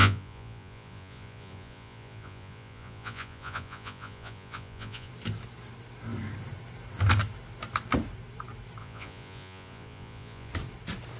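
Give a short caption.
Knocks and clacks of a steel-bar parallel clamp with plastic jaws being handled and set down on a wooden workbench.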